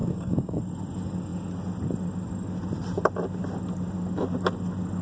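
Dodge pickup truck's engine idling steadily, heard from inside the cab, with a few sharp clicks about three seconds in and twice more a second and a half later.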